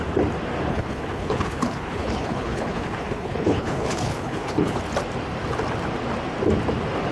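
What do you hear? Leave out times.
Sculling boat under way.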